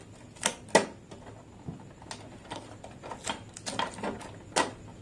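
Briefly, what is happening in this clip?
Irregular light clicks and taps of plastic as fingers handle and tug the red packing tape on the front of an inkjet printer, about a dozen sharp ticks spread unevenly.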